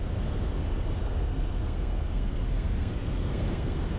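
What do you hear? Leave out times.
Car driving along a street: a steady low rumble of engine and road noise.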